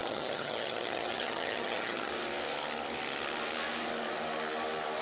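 Speedway motorcycles racing, their 500 cc single-cylinder engines running hard in a loud, steady drone.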